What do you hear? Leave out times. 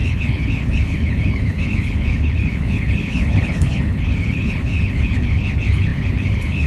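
Wind singing around a moving train: a high, wavering whistle that runs on without a break, over the low rumble of the train running.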